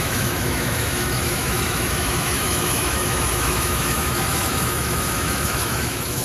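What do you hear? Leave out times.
Water spraying from a hose nozzle onto the steel walls of an emptied stainless-steel deep-fryer vat, rinsing it down after a boil-out.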